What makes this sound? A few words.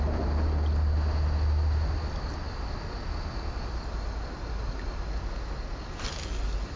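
rumble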